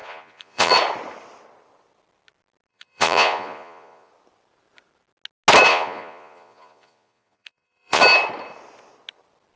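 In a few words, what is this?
pistol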